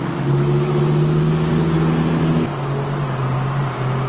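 Twin-turbocharged Lamborghini Gallardo V10 running at low, steady revs as the car rolls slowly past. The note holds one pitch; about two and a half seconds in, the deepest rumble drops away and the note steps down a little.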